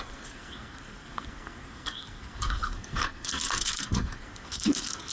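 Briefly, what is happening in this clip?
Plastic food packaging crinkling and rustling in irregular bursts as it is handled.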